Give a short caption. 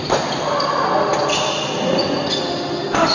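Badminton rally in a large echoing hall: a few sharp racket hits on the shuttlecock and short high squeaks of shoes on the court, over a background of distant voices.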